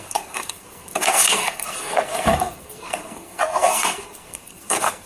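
A steel ladle scraping and clinking against a metal pot as it stirs a thin, watery mutton and gongura curry, in several short spells with pauses between.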